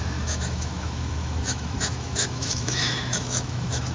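Permanent marker writing letters on gesso-coated paper: a run of short scratchy strokes, rough on the gritty surface. A low steady hum runs underneath.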